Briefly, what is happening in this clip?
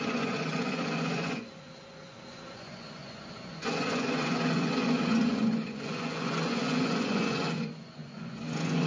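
Hook tool cutting inside a wooden vessel spinning on a wood lathe.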